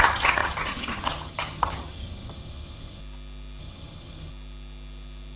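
Brief, scattered applause from a small audience for about two seconds, then only a steady electrical mains hum.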